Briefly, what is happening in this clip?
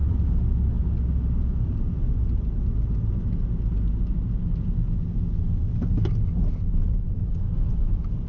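A car driving, heard from inside the cabin: a steady low rumble of engine and tyres on the road.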